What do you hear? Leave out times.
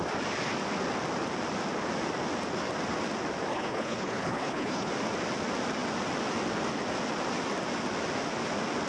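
Wind rushing over the microphone of a camera on a moving motorcycle: a steady rush of noise that covers any engine sound.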